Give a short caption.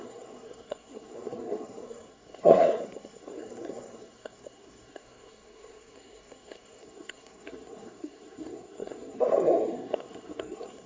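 Muffled underwater water movement heard through a waterproof camera housing: irregular gurgling surges of water with a few sharp clicks.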